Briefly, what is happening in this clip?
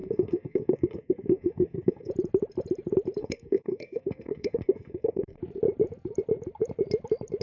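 Close-miked ASMR sound of a translucent, bulb-shaped object handled right at the microphone.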